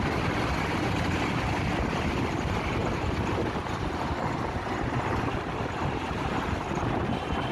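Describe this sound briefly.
Wind rushing over the microphone of a moving motorbike, mixed with the steady noise of road traffic.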